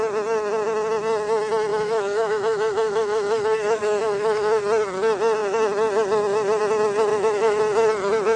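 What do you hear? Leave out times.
Housefly buzzing in flight: a steady, wavering drone.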